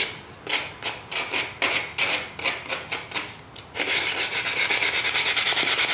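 Sandpaper (100 grit) rubbed by hand over the wooden handle of a skinning knife, a scratchy back-and-forth rasp that rounds off the handle's square corners and takes off its machining marks. The strokes come singly and spaced out at first, then turn fast and continuous about three and a half seconds in.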